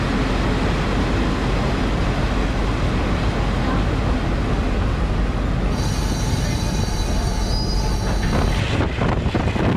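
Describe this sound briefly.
Passenger coach of a diesel-hauled train running at speed, heard from its open window: steady wheel and rail rumble with wind rush.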